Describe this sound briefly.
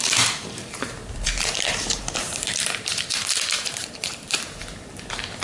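Plastic-foil wrapper of a Panini Mosaic trading-card pack crinkling and tearing as it is opened by hand.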